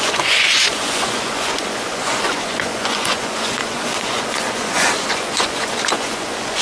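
Close handling noise from fingers on a phone and SIM card: rustling about half a second in, a sharp click about two and a half seconds in, then scattered small clicks and rubs.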